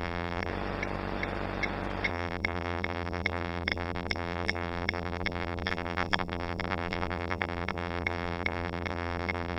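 Blacksmith lapwing's alarm call, faint in the distance: short metallic 'tink' notes repeated evenly, about two and a half a second, with a brief busier patch of calls about six seconds in. It is an alarm raised at the people nearby.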